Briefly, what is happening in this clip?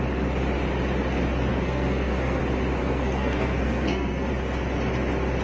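Excavator diesel engine running steadily under load during the recovery of a machine sunk in peat, with a steady low rumble and a whine that comes and goes.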